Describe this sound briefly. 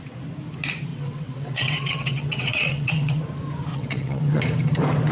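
Scattered small plastic clicks and rattles from a wireless presentation clicker being handled as its battery is fitted and its battery cover put back.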